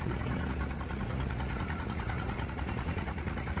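Boat engine running steadily with a rapid, even chugging.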